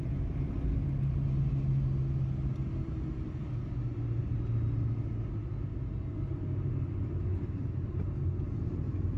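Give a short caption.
A car's engine and exhaust heard from inside the cabin while driving, revving up and falling back with each gear change several times.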